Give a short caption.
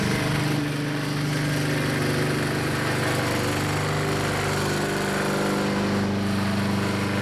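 Honda HRT216 lawn mower's single-cylinder four-stroke engine running steadily as the mower is driven across the grass, with slight shifts in pitch.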